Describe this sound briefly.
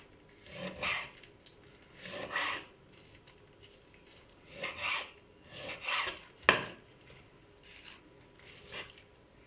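Chef's knife slicing raw beef on a wooden cutting board.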